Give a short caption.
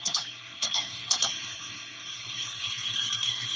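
Computer mouse clicking.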